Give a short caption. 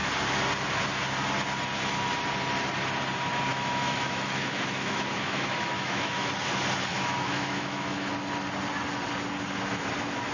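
Engines of pumps and pump trucks running steadily, several drones layered into one loud din.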